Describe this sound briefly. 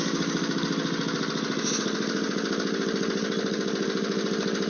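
Lawn mower engine running.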